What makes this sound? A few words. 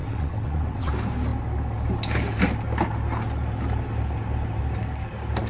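engine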